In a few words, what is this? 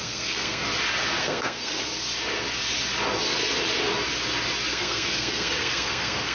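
grooming shears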